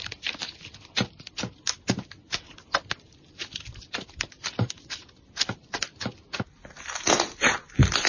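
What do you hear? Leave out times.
Slime being squeezed and worked by hand, making a rapid series of sharp clicks and pops.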